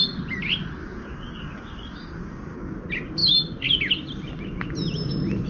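A songbird singing two quick phrases of sliding, falling notes about three seconds apart, with fainter bird notes between them, over a low steady background rumble.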